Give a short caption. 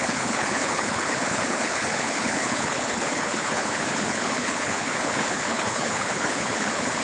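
Waterfall falling down a rock face into a shallow, stony pool: a steady, even rush of water with no breaks or changes.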